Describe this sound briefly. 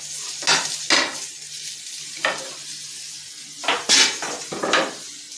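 Spatula scraping and clicking against a flat non-stick griddle pan.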